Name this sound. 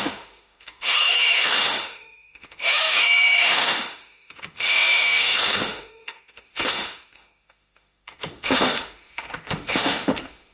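power driver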